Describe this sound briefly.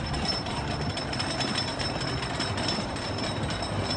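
Wooden roller coaster train clattering up the chain lift hill.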